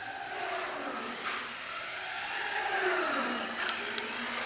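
Losi Strike 1/10-scale short course RC truck's electric motor and geared drivetrain whining, the pitch rising and falling as it speeds up and slows down. Two sharp ticks sound about four seconds in.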